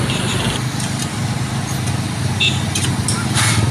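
Road traffic going by: motor vehicle engines running steadily, with a few short clicks and a brief hiss near the end.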